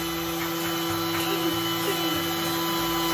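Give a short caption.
Thermomix food processor running steadily at speed 10, its maximum, with an even motor hum as it chops pieces of lemon and orange peel.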